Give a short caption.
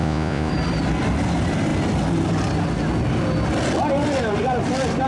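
Dirt late model race car engines running steadily at low speed, a continuous loud rumble.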